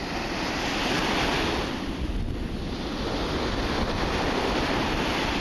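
Small surf washing up onto a sandy beach, the wash swelling and falling back twice, with wind rumbling on the microphone.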